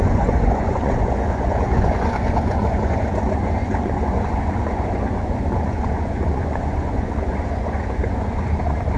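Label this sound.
outboard motor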